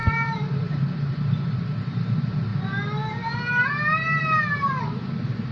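Domestic cats in a face-off, one giving drawn-out threat yowls: the end of one yowl at the start, then a long yowl about 3 s in that rises and falls over two seconds.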